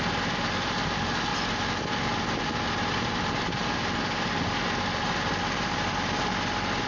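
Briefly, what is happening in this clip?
Kubota L3400 compact tractor's diesel engine idling steadily, with a steady whine riding over the engine note.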